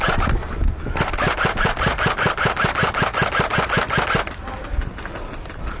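Airsoft rifle firing on full auto: a rapid string of sharp shots ending about half a second in, then a longer burst of about three seconds as covering fire, with fainter shots continuing afterwards.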